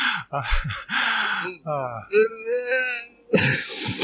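Human vocal sounds: a few hesitant 'uh's and a sharp breath, then a longer wavering voiced sound in the middle of laughter.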